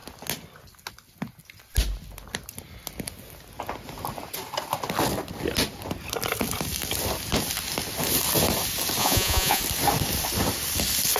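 Food frying in a hot pan over a fire, the sizzle building through the second half, with sharp knocks and clicks, the loudest about one and a half seconds in.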